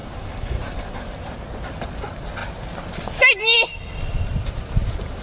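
Footsteps of a handler and dog on grass, with one short, loud, high-pitched call from the handler a little past halfway, a command that leaves the dog sitting.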